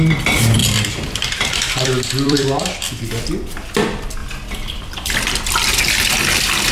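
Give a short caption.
Glass beer bottles clinking against each other and sloshing in a tub of water as they are handled and scrubbed with a bottle brush.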